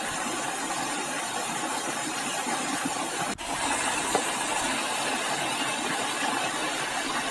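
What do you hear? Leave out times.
Shallow stream running over rocks, a steady hiss of water, with a couple of brief knocks.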